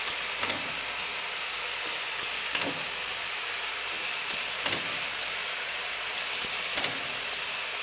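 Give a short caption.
Child-resistant cap assembly and lining machine running.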